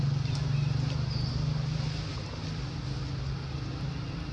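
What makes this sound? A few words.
vehicle engine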